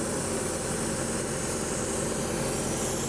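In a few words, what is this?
drilling rig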